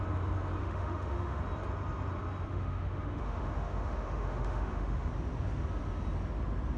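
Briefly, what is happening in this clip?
A 1/16-scale RC Panzer IV tank running with a steady low rumble.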